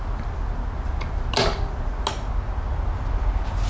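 E-bike folding pedal being folded up by hand: a faint tick, then two sharp clicks less than a second apart, about a second and a half and two seconds in, over a low steady hum.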